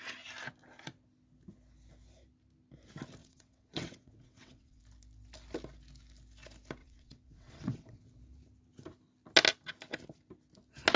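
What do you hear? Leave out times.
Blue slime with sprinkles being stretched, squished and poked by hand, making irregular sticky crackling and tearing sounds.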